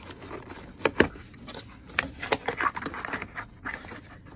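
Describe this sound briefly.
Cardboard packaging being handled: scraping and rustling.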